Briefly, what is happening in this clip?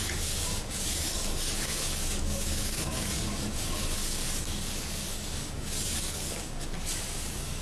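Hands rubbing and smoothing a sheet of EVA craft foam, pressing it onto glued milk cartons so it sticks.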